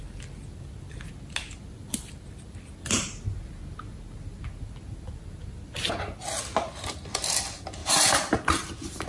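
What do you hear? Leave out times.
Small plastic packets of glitter and sequins crinkling and tearing open, heard as a string of short rustling bursts.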